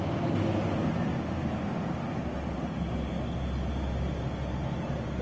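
Steady rush of wind buffeting the microphone, with road noise, while moving at speed on a road bike; the low rumble gets heavier a little before halfway. A short pitched tone sounds right at the end.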